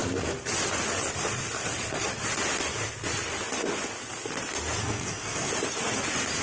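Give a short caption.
Bubble wrap crinkling, with scattered small clicks and light taps as clear acrylic protein skimmer parts are handled.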